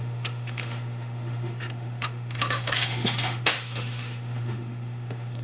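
Quarters clinking and sliding against one another on a coin pusher arcade machine's playfield: scattered clinks, thickest about halfway through, over a steady low hum.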